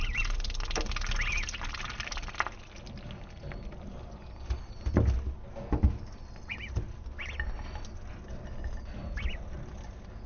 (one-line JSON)
{"title": "Ottignies-Louvain-la-Neuve, Belgique - Birdsbay, hospital for animals", "date": "2016-08-08 19:45:00", "description": "Birdsbay is a center where is given revalidation to wildlife. It's an hospital for animals. This moment is when we give food to the ducklings. These scoundrels are very dirty and disseminated tons of \"Water Lens\" on the recorder !", "latitude": "50.66", "longitude": "4.58", "altitude": "78", "timezone": "Europe/Brussels"}